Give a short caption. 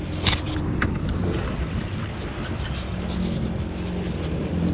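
Yamaha FX HO WaveRunner jet ski engine running steadily at low speed, a low even drone.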